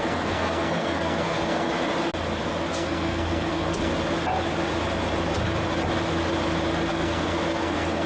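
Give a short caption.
A steady mechanical hum and hiss with a constant low tone, such as a kitchen fan or burner. Over it come a few scattered knocks and ticks of a cleaver on a wooden chopping block as roast chicken is cut up.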